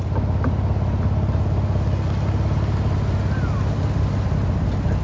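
An engine running steadily, a low even drone with a fast regular pulse.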